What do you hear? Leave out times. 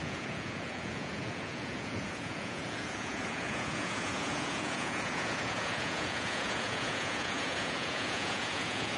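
Mountain stream rushing over rocks and small drops: a steady rush of water that grows gradually louder.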